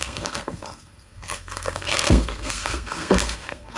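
A plastic courier mailer bag crinkling and rustling as it is handled and slit open with a utility knife. It goes briefly quiet about a second in, and there are two sharper knocks later on.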